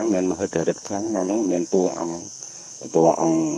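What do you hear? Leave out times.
A man speaking in Khmer, in phrases with short pauses, over a steady high-pitched insect drone that never breaks.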